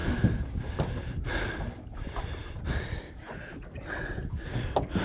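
A person panting hard, about two quick breaths a second, from the effort of fighting a big fish on the rod. A steady rumble of wind and water runs underneath, with one sharp click about half a second in.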